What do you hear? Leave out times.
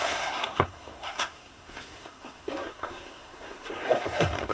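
Hands unpacking a cardboard box and a fabric tool case on a table.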